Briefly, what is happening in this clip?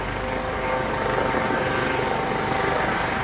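Police helicopter flying low overhead.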